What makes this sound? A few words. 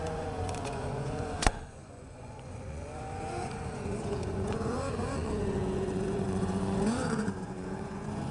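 snowmobile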